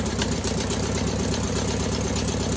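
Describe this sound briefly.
Air-cooled VW flat-four with single-port heads and a single carburettor, test-running on an engine stand at a steady idle with a fine rapid ticking. Its heads are cracked and the 1-and-2 side has low compression, which the owner says made it seem like the whole engine was missing.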